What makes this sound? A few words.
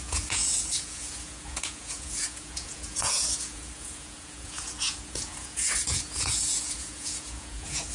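needle and thread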